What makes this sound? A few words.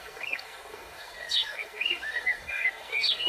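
duck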